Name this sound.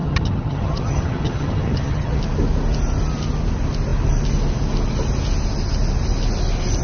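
siren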